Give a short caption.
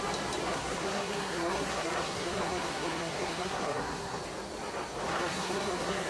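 Open-sided safari truck driving over a rough dirt track.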